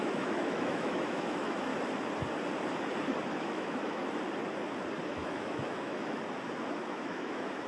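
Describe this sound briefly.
Ocean surf washing over a rocky shoreline: a steady, continuous rush of water with no distinct breaks between waves.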